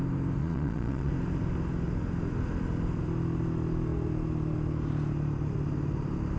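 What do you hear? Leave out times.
Motor vehicle travelling along a road: the engine runs under steady road noise, with the engine pitch shifting now and then.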